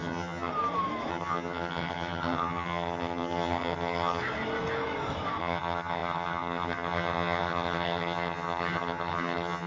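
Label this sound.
police siren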